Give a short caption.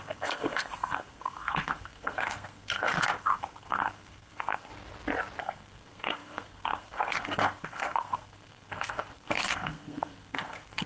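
Hard ice cubes being bitten and chewed.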